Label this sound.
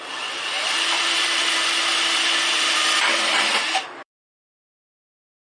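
drill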